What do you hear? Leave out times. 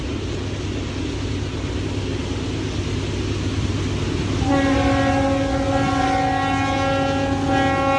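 Norfolk Southern GE Dash 9 diesel locomotive approaching and growing louder.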